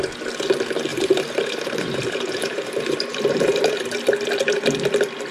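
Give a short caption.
Water running from a bottled-water dispenser's tap into a stainless steel electric kettle, a steady pour with irregular gurgles.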